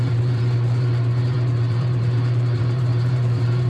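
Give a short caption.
Logan 6560 metal lathe running steadily, its spindle and chuck turning nylon bar stock, with a loud, even hum.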